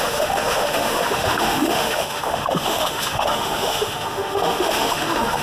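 Shallow stream water splashing and trickling around bare feet as people wade along a sandy streambed, with small irregular sloshes from the steps.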